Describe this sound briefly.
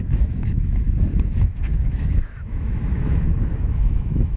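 Airflow buffeting an action camera's microphone in paraglider flight: a loud, steady low rumble.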